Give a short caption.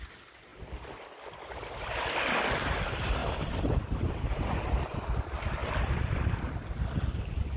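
Small waves washing onto a shingle beach.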